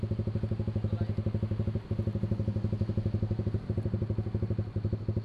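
Honda Sonic 150R's single-cylinder four-stroke engine idling through an aftermarket WRX GP5 MP1 exhaust, a steady, even beat of about eleven pulses a second with a few brief dips.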